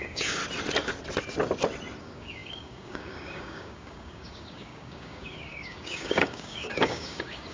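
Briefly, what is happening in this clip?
Paper pages of a model kit's instruction manual being leafed through, rustling and flapping in irregular bursts. Birds chirp faintly in the background.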